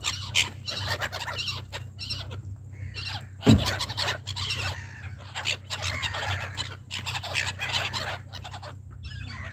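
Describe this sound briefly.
A flock of gulls calling in quick, overlapping squawks as they crowd in to be fed.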